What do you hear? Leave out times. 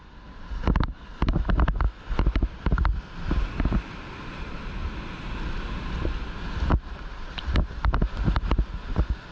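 Whitewater rapid rushing close around a kayak, heard through a GoPro action camera, with wind buffeting the microphone.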